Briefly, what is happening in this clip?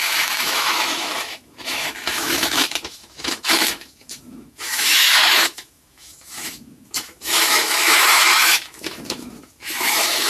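A knife blade slicing through a sheet of printed paper in several long strokes with pauses between them, testing the sharpness of the freshly sharpened edge.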